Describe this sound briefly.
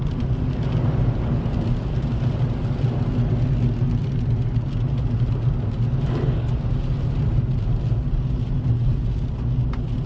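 Steady low rumble of a car's engine and tyres heard from inside the cabin while driving on a wet road.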